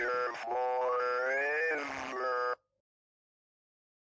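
A loud, buzzy, distorted wail whose pitch sweeps up and falls back, cut off abruptly a little under three seconds in, leaving dead silence.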